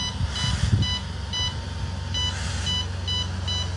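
Bedside medical equipment alarm beeping in runs of short high beeps, over the steady hum of a home ventilator. A soft rush of air about every two seconds is the ventilator delivering breaths through the infant's breathing hose.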